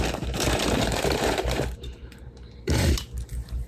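Crinkling and rustling handled close to the phone's microphone for about two seconds, then a short, loud rustle or bump about three seconds in.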